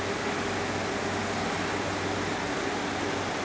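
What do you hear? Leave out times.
Steady hum and hiss of running plant machinery on an aluminium anodizing line.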